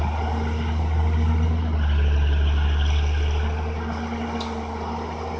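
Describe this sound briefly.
Hyundai tracked excavator's diesel engine running steadily as it works, with several sharp knocks.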